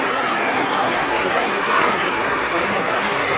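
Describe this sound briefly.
Outdoor ambience: a steady, even hiss with faint, short bird chirps scattered throughout.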